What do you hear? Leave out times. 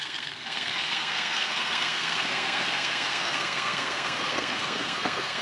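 Kubota L3608 tractor's diesel engine running steadily while it works the soil.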